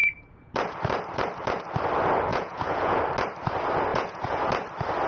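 A shot timer's start beep, then a string of shots from a Glock 9mm pistol, with echo ringing between them. The shots start about half a second after the beep: four quick shots, then pairs and single shots after short pauses.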